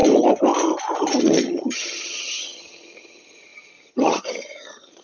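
A man's voice making rough, animal-like eating noises for a wolf hand puppet for about two seconds, then a long breathy exhale that fades out, and one short sharp vocal burst about four seconds in.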